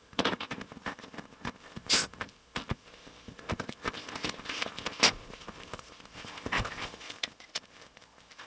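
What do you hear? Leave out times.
Clicks, rattles and knocks of a Toyota Tundra's factory head unit being unbolted with a 10 mm socket on an extension and pulled out of the dash, with several runs of quick clicks.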